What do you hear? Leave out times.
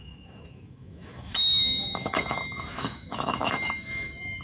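Steel motorcycle rear sprocket clanking and ringing as it is set onto its sprocket carrier, with smaller metal knocks in between.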